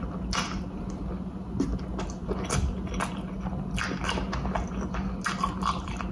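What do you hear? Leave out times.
A person chewing and biting baked chicken drumsticks with a full mouth.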